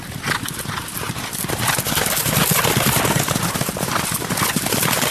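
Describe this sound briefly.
Hoofbeats of a herd of horses galloping over grass.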